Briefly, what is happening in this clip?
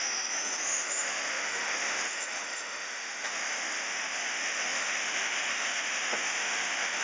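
Crushed-rock railroad ballast pouring from a hopper car and being pushed aside by a steel ballast plow blade, a steady rushing rattle of stones.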